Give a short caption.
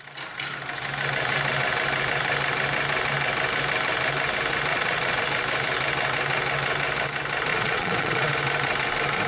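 Small homemade brass twin-cylinder, double-acting steam engine running steadily on live steam with a fast, even beat, driving a small DC motor as a generator under load. Running smoothly.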